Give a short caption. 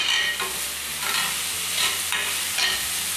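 Chopped onion and cilantro sizzling in oil in a stainless steel frying pan, with a steady frying hiss. Diced tomato is spooned into the pan and stirred with a metal spoon, which clicks and scrapes against the pan.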